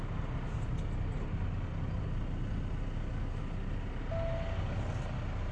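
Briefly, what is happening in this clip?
Semi-truck's diesel engine running steadily, a low, even rumble.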